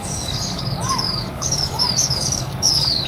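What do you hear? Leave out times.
A flock of small birds chirping: many short, quick calls, each dropping in pitch, overlapping one another, over a faint low hum.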